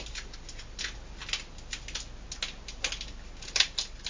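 Oven-roasted chestnuts being peeled by hand: the slit, brittle shells crack and snap off in quick, irregular sharp clicks.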